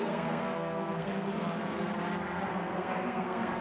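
1600-class race car's engine running at high revs, a steady drone.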